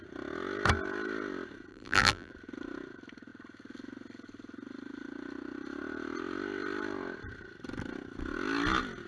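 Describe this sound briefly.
Honda XR250R dirt bike's single-cylinder four-stroke engine revving up and down while riding over rough, rutted ground, with several sharp knocks and clatter.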